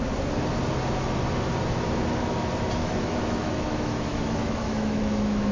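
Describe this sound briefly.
A Volvo B9TL bus's engine cooling fan whining over the running engine, heard inside the bus while it is under way.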